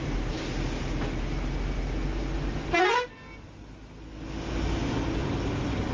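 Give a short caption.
Ashok Leyland sleeper bus's diesel engine and road noise heard from the driver's cabin.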